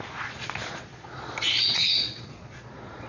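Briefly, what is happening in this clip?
A bird chirping and squawking in the background: a handful of short, high calls, some sliding in pitch.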